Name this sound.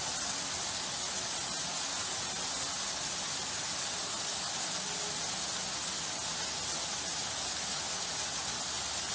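waterfall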